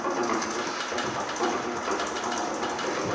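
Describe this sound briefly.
Trumpet played in free improvisation with extended technique: held, buzzy notes with a fast flutter running through them, broken by short breaths.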